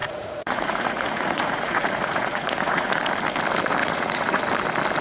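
Food sizzling and crackling as it cooks in hot oil or on a hot surface, a dense spatter of small pops that starts abruptly about half a second in.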